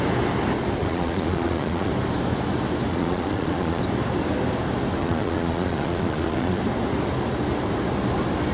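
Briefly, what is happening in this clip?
Steady port background noise.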